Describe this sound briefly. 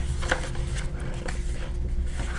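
Pages of a small perfect-bound booklet being turned by hand: soft paper rustles and a few light flicks.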